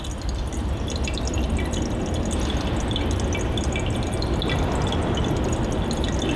impressive architecture by architects Schultes & Frank, great acoustic inside. in the middle o this space, there's a little fountain with a white egg floating over the water. the deep rumble comes from the heavy iron gates at the entrance.